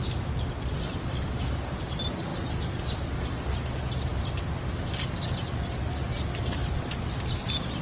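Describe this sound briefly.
Cicadas droning steadily in summer heat, one unbroken high-pitched hiss, over a low outdoor rumble with a few faint clicks.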